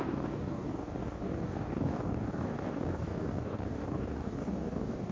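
Steady low rumble of Space Shuttle Atlantis's solid rocket boosters and three main engines during ascent.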